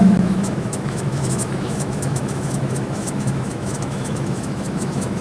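Marker pen writing on a whiteboard: a steady run of faint, short scratchy strokes as a line of text is written.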